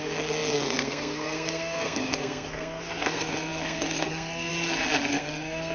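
Ozito 500 W electric line trimmer running as it cuts grass, a motor whine whose pitch sags and recovers a few times as the spinning line takes load.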